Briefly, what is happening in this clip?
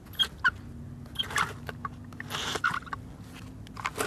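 Handling noise around a chainsaw that is not running: irregular crunches and clicks as hands and the phone move over the saw and dry leaves.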